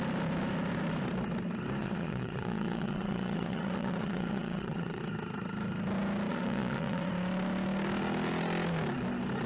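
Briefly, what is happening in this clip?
Honda CRF250L's single-cylinder four-stroke engine running under way, its revs rising and falling again and again with the throttle.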